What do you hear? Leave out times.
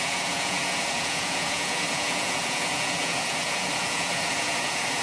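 Band sawmill running steadily as its blade saws coconut-palm logs.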